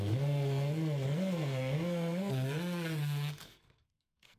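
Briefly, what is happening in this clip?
Power drill boring a hole through the shower wall panel.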